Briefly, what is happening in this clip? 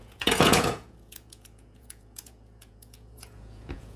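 Dry papery skin of a Spanish onion being peeled off by hand.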